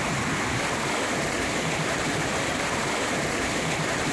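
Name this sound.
bird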